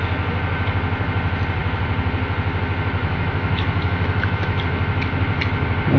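A steady low hum with a fast flutter, with faint scattered clicks and crackles from a pomegranate being broken open and picked apart by hand. A brief hummed 'mm' about five and a half seconds in.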